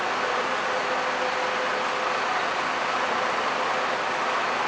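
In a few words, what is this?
bus engine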